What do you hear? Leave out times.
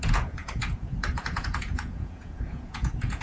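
Computer keyboard typing.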